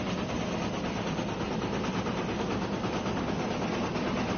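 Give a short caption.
New Holland combine harvester running steadily as its grain header cuts alfalfa.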